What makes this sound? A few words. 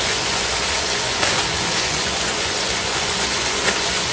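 frying chicken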